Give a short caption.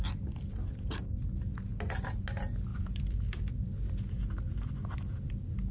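Canned dog food being scraped out with clinks and scrapes and dropped onto a paper plate, over a loud steady low hum.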